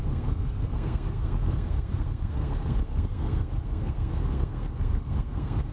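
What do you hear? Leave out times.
Steady, loud drone of a Robinson light helicopter's engine and rotor in level cruise flight, heard from inside the cockpit, deep and unchanging.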